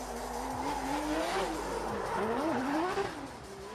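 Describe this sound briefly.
Nissan Silvia S15 drift car drifting: the engine revs rise and fall again and again as the throttle is worked, over tyres squealing and skidding.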